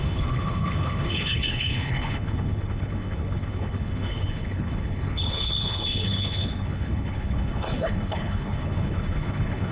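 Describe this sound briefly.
Road traffic with a steady low rumble of engines and tyres.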